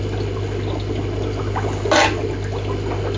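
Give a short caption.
Aquarium filter running: water trickling steadily into the tank over a low, even hum.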